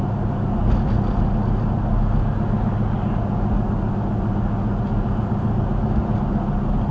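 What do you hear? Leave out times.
Steady in-cabin road and engine noise of a car cruising at about 40 mph: a constant low drone with tyre hum that does not change in level.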